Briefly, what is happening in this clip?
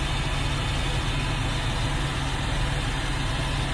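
Helicopter engine and rotor noise, loud and steady, heard from aboard the aircraft at altitude before a parachute jump.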